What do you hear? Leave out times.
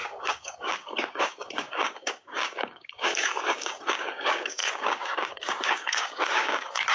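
Close-miked chewing of a mouthful of shaved ice.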